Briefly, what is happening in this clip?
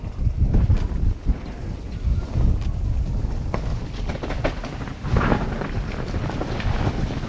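Wind buffeting a helmet-mounted action camera's microphone on a fast mountain-bike descent, mixed with the tyres running over dirt and dry leaves and the full-suspension bike rattling and knocking over bumps and roots.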